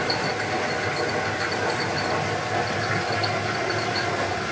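Small farm hydroelectric plant's water turbine and generator running steadily: a constant low hum over a rushing-water hiss, with a fast, light ticking above it.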